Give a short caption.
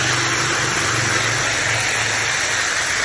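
Water spray from a garden hose hissing onto leafy lettuce and cabbage plants.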